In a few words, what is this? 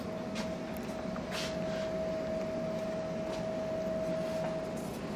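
handling noise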